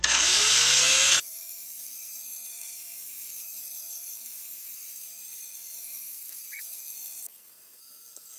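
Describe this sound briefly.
Angle grinder with a cutoff wheel, not a high-powered one, grinding a notch into a truck's cross member close to the differential.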